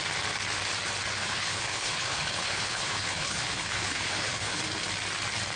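Spiced okra sizzling in a nonstick kadai on the flame, a steady crackling hiss, the water added earlier having cooked off.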